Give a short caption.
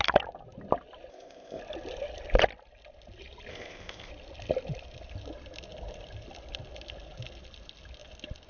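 Water sloshing and splashing around an action camera as it moves at and under the sea surface, muffled by the waterproof housing, with several sharp knocks.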